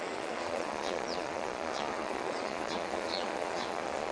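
Steady rush of a fast-flowing river over shallow weirs, with faint, scattered bird chirps.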